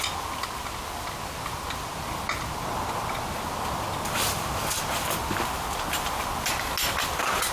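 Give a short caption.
Cordless electric ratchet running in the 6 mm Allen-head bolts that hold the oil pump: one short burst.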